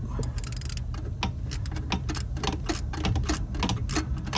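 Ratchet clicking in short irregular runs as a 5/16-inch 12-point socket on a straight extension turns out the bolt holding the turbo boost control solenoid bracket.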